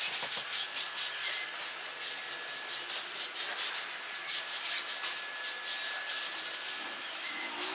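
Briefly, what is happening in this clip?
A cloth rubbing a finish onto a carved wooden sculpture: a continuous run of quick, scratchy wiping strokes.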